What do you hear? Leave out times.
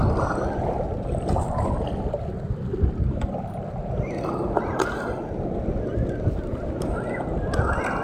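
Wind buffeting the microphone over seawater washing against the rocks of a jetty.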